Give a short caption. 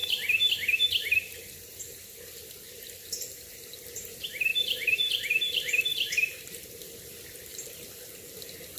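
Shallow stream running over a gravel bed, a steady rush of water.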